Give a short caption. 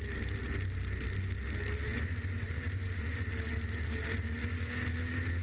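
Street stock race car's engine running hard, heard from inside the cockpit as a loud, heavy rumble.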